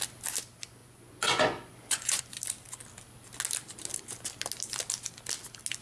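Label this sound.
foil wrapper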